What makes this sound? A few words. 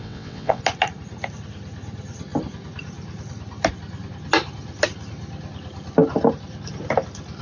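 bowl and bottles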